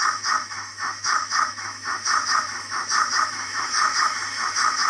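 Hornby W1 model steam locomotive running on a rolling road: a regular rattling, hissing beat about three times a second over a faint steady low hum.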